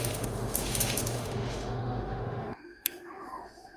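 Computer power-supply cooling fan running steadily with a low whir and hum, freshly cleaned and lubricated and spinning smoothly. The sound drops away suddenly a little under three seconds in, and a single faint click follows.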